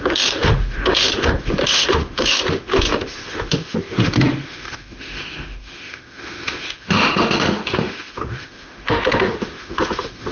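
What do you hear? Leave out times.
Socket ratchet clicking in short rasping runs as the clutch-basket nut on a Vespa PX200 engine is worked loose, with a few clanks of metal tools.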